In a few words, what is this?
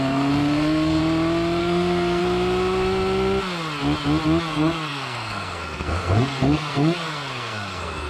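chainsaw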